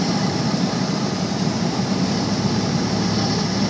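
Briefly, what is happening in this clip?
Small single-engine propeller plane's engine and propeller droning steadily, heard from inside the cockpit with air rushing past, on final approach.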